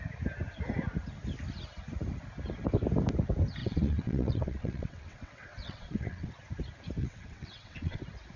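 Wind buffeting the microphone in uneven gusts, strongest about two and a half to four and a half seconds in.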